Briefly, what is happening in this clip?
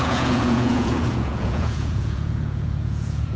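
Road traffic: a vehicle passes close by.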